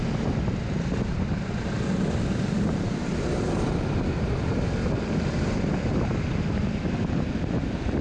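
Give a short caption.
Riding noise from a Honda Forza 300 scooter: its single-cylinder engine running under a steady, heavy wind rumble on the camera's microphone, with traffic around.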